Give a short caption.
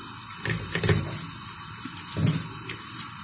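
Fresh fir tips pressed down by hand into water in a stainless steel pot.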